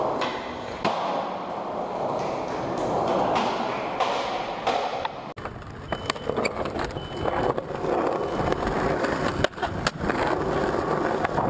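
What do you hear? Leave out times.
Skateboard wheels rolling over pavement and asphalt.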